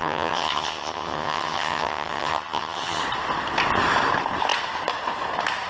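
Ice hockey skates scraping and carving on the ice, with frequent sharp clacks of sticks and puck.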